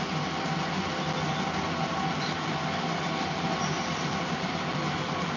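A steady machine hum with an even hiss, from an appliance running in the room, unchanging throughout.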